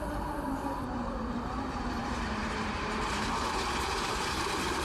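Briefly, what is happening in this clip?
Electric locomotive-hauled passenger train approaching and passing at speed.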